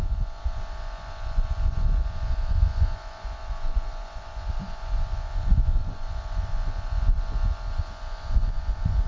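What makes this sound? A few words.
rubber mallet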